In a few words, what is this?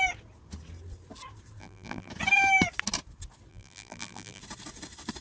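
animal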